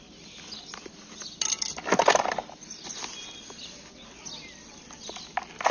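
Hands scraping, crumbling and pressing loose dry soil in a woven plastic grow bag, with the sack rustling. There is a loud rustling scrape about two seconds in and another near the end.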